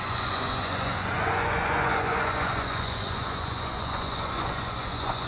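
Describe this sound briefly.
JJRC H12C toy quadcopter's small motors and propellers flying, a steady high whine that wavers in pitch.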